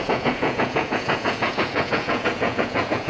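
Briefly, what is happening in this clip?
Steam locomotive working a passenger train, its exhaust chuffing in a fast, even beat and slowly growing louder as it approaches.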